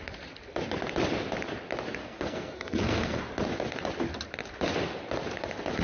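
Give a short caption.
Fireworks going off in a fast, continuous barrage of launches, bangs and crackling bursts.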